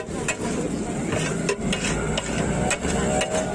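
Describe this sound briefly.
Metal spatula scraping and clacking against a large flat tawa griddle as rice is stirred and tossed, with many sharp, irregular clicks.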